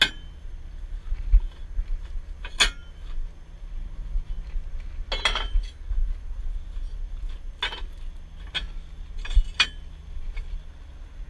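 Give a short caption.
Steel tow forks and the underlift crossbar of a heavy-duty wrecker being handled.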